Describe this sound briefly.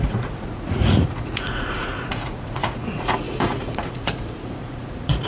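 Small screwdriver turning screws out of a Dell Wyse 5010 thin client's metal chassis: irregular small clicks and short scrapes of metal on metal.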